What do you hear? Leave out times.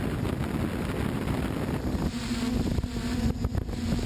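Motors and propellers of the camera-carrying radio-controlled aircraft running steadily, heard from on board, with wind rushing over the microphone.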